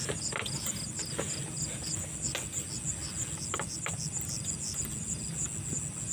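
Crickets chirping in a fast, even rhythm, with a few sharp clicks and knocks, the loudest about half a second in.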